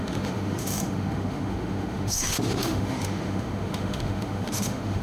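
Beyblade Burst spinning tops, Guilty Luinor against Geist Fafnir, battling in a plastic stadium. There is a loud clatter about two seconds in, with fainter clicks before and after it.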